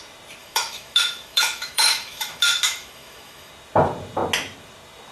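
A glass measuring cup clinking against the rim of a glass mixing bowl as it is tapped empty: a rapid series of sharp, ringing glass clinks over about three seconds, then a duller knock about three and a half seconds in.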